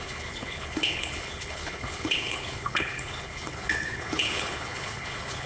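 Water drops falling one at a time and plinking onto a hard surface, about five drops a second or so apart, over a steady hiss of rain.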